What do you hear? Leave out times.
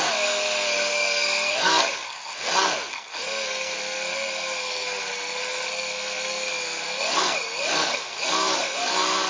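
SLA 3D-printed twin-screw compressor, spun by an electric motor, revved up and down over and over. Its pitch rises and falls in quick sweeps, with a few longer spells held at a steady speed.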